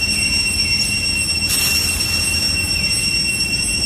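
Outdoor ambience: a steady high-pitched whine over a low rumble, with a short rustle of dry leaves a little under two seconds in.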